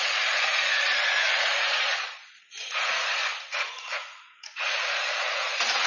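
Battery-powered RC toy tank driving, its small electric drive motors and gears running in three spurts, with short breaks about two and about four and a half seconds in.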